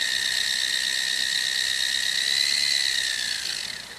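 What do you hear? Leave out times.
Mini turbo washing machine's small electric motor spinning fast with a steady high whine.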